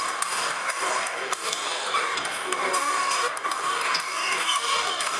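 Table tennis rally played with sandpaper bats: the ball is repeatedly clicked off the bats and bounced on the table in quick, irregular knocks, over the steady background noise of a busy sports hall.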